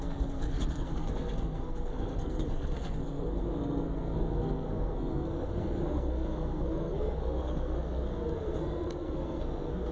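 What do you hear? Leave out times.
Cabin sound of a Prevost commuter coach under way: steady diesel engine and road rumble. The engine note rises and falls through much of the ride as the bus speeds up and slows.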